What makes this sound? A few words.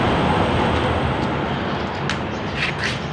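background noise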